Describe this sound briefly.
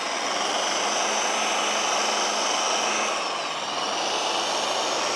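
Electric rotary polisher with a stiff foam pad spinning and buffing sanded clear coat with polishing compound.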